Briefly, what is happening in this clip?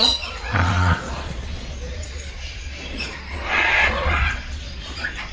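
Amazon parrots vocalising in an aviary.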